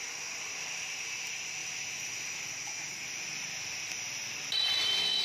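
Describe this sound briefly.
Steady high chirring of insects.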